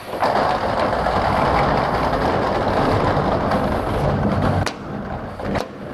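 Corrugated metal roll-up garage door being pulled down, rolling steadily for about four seconds and ending with a knock as it comes down near the five-second mark.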